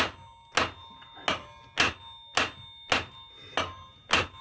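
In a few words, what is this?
hammer on anvil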